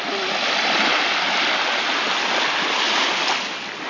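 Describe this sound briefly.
Shark thrashing and splashing in shallow water at the shoreline.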